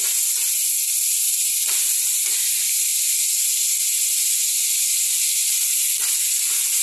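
String beans and pork sizzling steadily in a hot metal wok, with a metal spatula scraping and knocking against the pan now and then as they are stir-fried.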